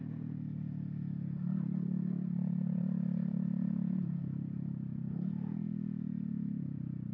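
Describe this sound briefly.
Yamaha XSR155's single-cylinder engine running through a DIY exhaust, its pitch dropping and climbing again several times as the bike is ridden, with scattered knocks and rattles from riding an uneven road.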